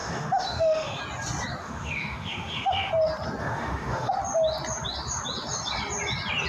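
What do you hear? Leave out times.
Birdsong.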